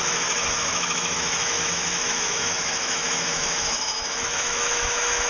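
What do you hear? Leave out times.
Corded electric drill running steadily with a diamond-coated hole saw grinding through a water-cooled glass aquarium panel.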